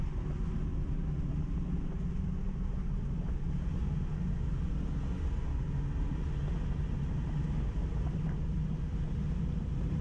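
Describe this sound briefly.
Steady road and wind noise inside the cabin of a 2018 Tesla Model 3 Mid Range RWD driven hard on track, speeding up from about 50 to over 100 mph.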